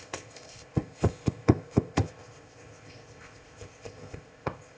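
Knife chopping garlic on a thick wooden chopping board: the blade knocks on the wood in a quick run of about six strokes about a second in, the last ones loudest, then a few lighter taps later.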